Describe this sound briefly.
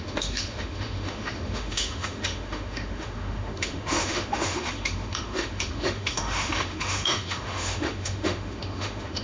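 Mouth-close eating: wooden chopsticks clicking against a ceramic rice bowl and plate, with chewing of crisp stir-fried bamboo shoots and pork. A steady low hum runs underneath.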